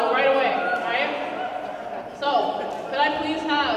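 Voices talking in a large echoing hall, the words indistinct.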